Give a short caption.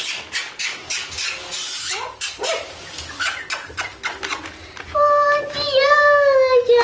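Beagle puppies about three weeks old whining.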